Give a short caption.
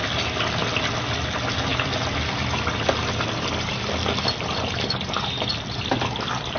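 Fish curry bubbling as it simmers in a metal pot on a gas stove: a steady bubbling hiss.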